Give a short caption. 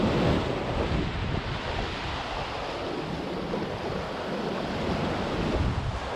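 Surf breaking and washing over the rocks of a jetty, a steady rush of water, with wind buffeting the microphone.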